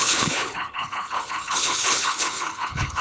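Thin plastic bag crinkling and rustling as it is handled and opened and a leaf-wrapped food parcel is slipped into it, with faint irregular crackles throughout.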